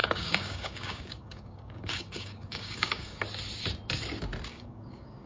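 A paper plate being folded and pressed flat by hand: irregular crackling and rubbing of the paper as it slides on the mat, with a sharp crackle just after the start.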